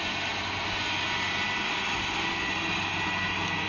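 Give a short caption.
Kubota DC-70 Plus rice combine harvester running: a steady diesel engine drone, which gets louder.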